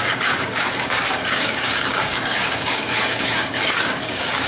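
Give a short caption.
Metal spatula scraping and stirring scrambled eggs across the bottom of a large hand-forged black steel frying pan, in repeated rough strokes. The eggs are setting and drying on the hot pan's bottom, so they are kept moving.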